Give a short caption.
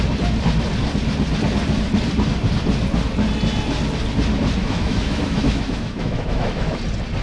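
Mangala Lakshadweep Express passenger train running at speed, about 65 to 70 km/h: a steady rumble with the clickety-clack of the coach wheels over the rails.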